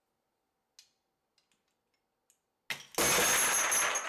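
A few light clicks of metal washers being stacked. Then the 3D-printed snap hook breaks and the hanging load of about 3.7 kg of metal washers crashes down about three seconds in, in a loud, ringing metal clatter lasting over a second.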